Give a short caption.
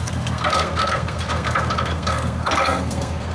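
Excavator's diesel engine idling steadily, with metallic clanks and knocks as hooks and lifting straps are worked on a metal fish-trap box.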